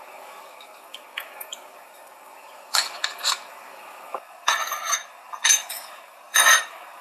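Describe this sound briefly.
Spoons knocking and clinking against a wooden bowl and small ceramic dishes as tomato salad is served: a dozen or so separate sharp taps and clinks.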